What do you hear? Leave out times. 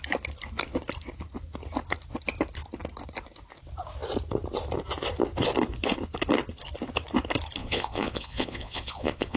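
Close-miked chewing and crunching of edible Turkestan clay with clay paste: dense, crackly crunches.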